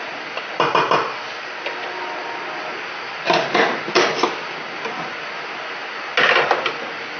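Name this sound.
kitchenware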